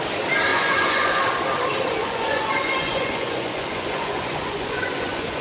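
Steady rush of running water in open aquarium pools: an even hiss without breaks.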